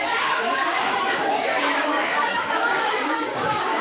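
Crowd of students talking at once in a packed room: steady, overlapping chatter with no single voice standing out.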